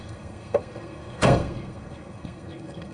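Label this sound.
car trunk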